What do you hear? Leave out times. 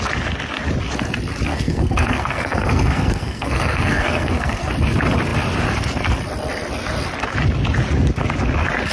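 Wind buffeting the microphone and mountain-bike tyres rolling fast over a dirt trail, with knocks and rattles from the bike over bumps.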